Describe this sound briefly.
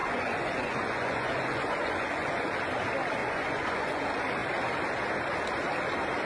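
Shallow river rushing over rocks, a steady, even rush of water.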